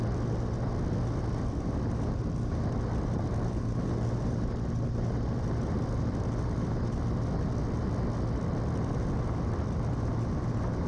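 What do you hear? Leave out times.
Motorcycle engine running at a steady cruise, its low note holding constant, under a loud, even rush of wind and road noise on the helmet-mounted microphone.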